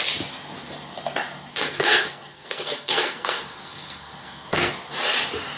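Seasoning jars being handled on a kitchen counter: scattered small clicks and rustles of lids and jars, with two sharp knocks, about two seconds in and near the end, as jars are set down.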